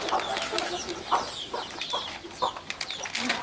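Chickens clucking in short, repeated calls, with faint high chirps scattered among them.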